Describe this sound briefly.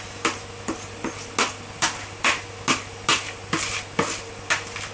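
Metal spoon scraping a soft, wet mixture out of a plastic mixing bowl into a baking dish.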